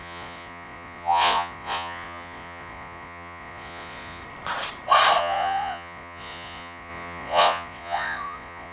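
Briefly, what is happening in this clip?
Forceful breath exhalations from a White Crane kung fu practitioner working through the Sanzhan form.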